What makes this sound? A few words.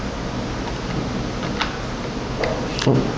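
knocks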